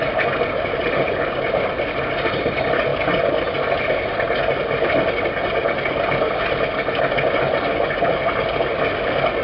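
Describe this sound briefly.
Steady background hum and hiss at an even level, with a few faint isolated clicks.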